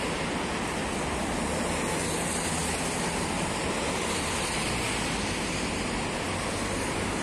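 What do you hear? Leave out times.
Steady rushing noise of traffic on a wet road.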